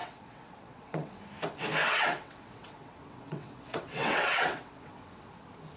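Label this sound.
hand plane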